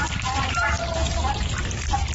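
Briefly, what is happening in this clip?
Chinese geese and Muscovy ducks giving short, soft calls.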